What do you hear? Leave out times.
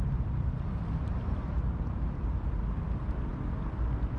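A steady low rumble of city traffic.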